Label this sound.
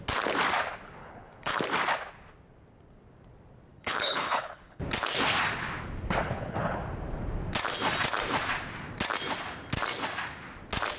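gunfire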